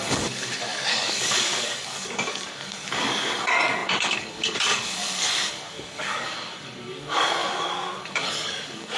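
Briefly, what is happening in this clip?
Scattered metallic clanks and clinks of gym equipment.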